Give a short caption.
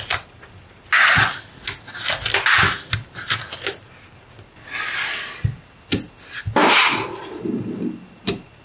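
Small neodymium magnet balls clicking as they snap together under the fingers, in short clattering runs.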